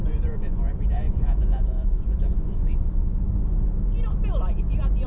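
Steady low rumble of wind buffeting and engine noise in the open cabin of a McLaren 570S Spider cruising with the roof down, its twin-turbo 3.8-litre V8 running under the wind. Voices talk over it at times.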